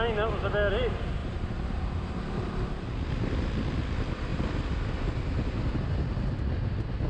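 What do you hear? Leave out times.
Heavy wind rush on the microphone of a motorcycle at road speed, with the bike's engine running underneath. The sound changes abruptly a few times where the footage is cut.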